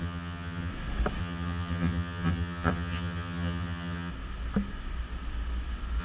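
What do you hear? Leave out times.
Steady low rumble of body-shop background noise with a few faint scattered clicks.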